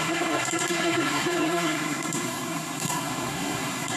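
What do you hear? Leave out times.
Scattered computer mouse clicks.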